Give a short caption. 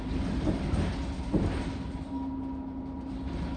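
Whine of a BYD K9RA electric bus's in-wheel hub drive motors, heard from inside the cabin.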